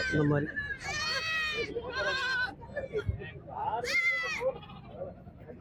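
Goat kids bleating several times, with one longer, wavering bleat about half a second in.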